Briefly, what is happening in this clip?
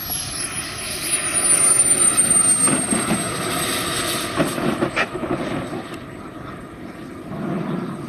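Wren 160K Pro model jet turbine whining at a high pitch. The whine falls as the throttle comes back for landing.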